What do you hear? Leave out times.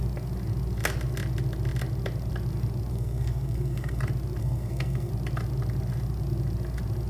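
Steady low mechanical hum that holds level throughout, with a few faint soft clicks scattered through it.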